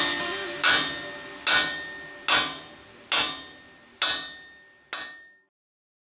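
Steel hammer striking a bent steel armour plate held in a hydraulic press, part of an effort to straighten it. About seven ringing blows come a little under a second apart, growing fainter, and stop near the end.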